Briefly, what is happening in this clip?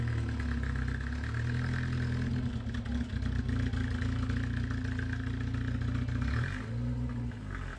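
1967 Volvo 122S engine running as the car manoeuvres and pulls away, the revs rising and falling unevenly.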